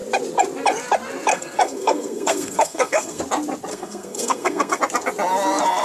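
Rooster clucking in a run of short, quick notes, about three a second, with one longer wavering call near the end.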